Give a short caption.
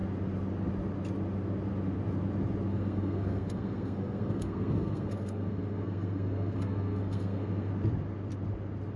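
Car being driven, heard from inside the cabin.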